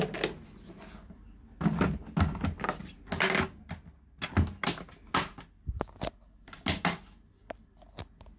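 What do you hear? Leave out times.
Hard plastic knocks and clunks as the body of a Numatic NV200 vacuum cleaner is tipped over and handled.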